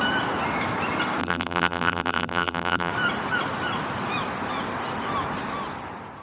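A flock of birds calling, many short repeated calls overlapping over a steady background hiss. The sound fades out to silence near the end.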